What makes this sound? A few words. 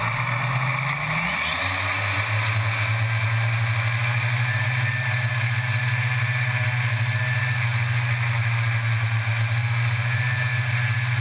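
drone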